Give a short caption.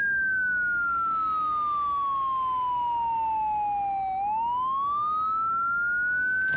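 Police siren wailing.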